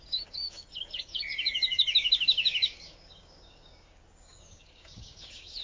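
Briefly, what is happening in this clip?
Caged woodlark singing: phrases of rapidly repeated fluty notes and trills, many falling in pitch, with short pauses between phrases.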